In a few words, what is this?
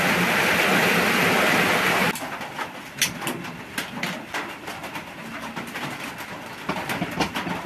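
rain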